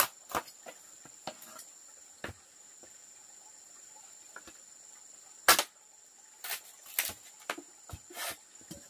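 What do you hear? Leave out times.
Machete chopping and splitting thick bamboo culms.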